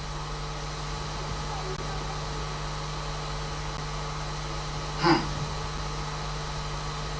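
Steady low electrical-type hum with room noise, constant throughout, and one short sound about five seconds in.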